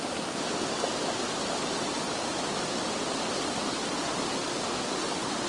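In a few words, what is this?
stream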